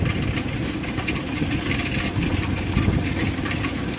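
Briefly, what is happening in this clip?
Rice combine harvester's diesel engine running steadily with a low hum.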